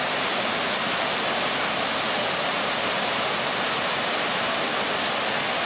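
Floodwater pouring through a lake's surplus weir: a loud, steady rush of churning white water with no let-up.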